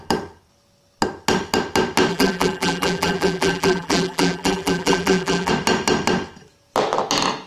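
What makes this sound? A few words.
hammer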